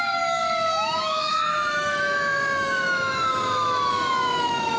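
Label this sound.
siren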